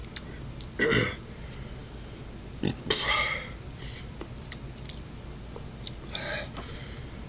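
A man making short breathy mouth sounds while eating a chocolate bar with a Carolina Reaper filling: a throaty burp-like sound about half a second in, a hissing breath out about two and a half seconds in and another near the end, with small wet mouth clicks between. These are reactions to the chili heat.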